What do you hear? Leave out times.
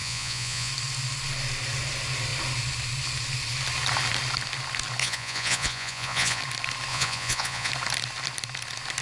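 Flood coolant spraying and splashing inside a CNC vertical mill's enclosure during milling, over a steady low machine hum.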